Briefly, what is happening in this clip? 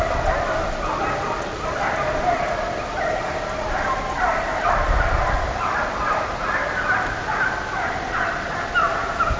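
A pack of deer hounds baying, many voices overlapping without a break. A couple of low rumbles on the microphone come through as well.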